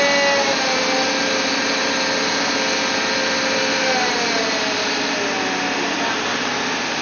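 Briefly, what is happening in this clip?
Heavy-equipment engine running steadily.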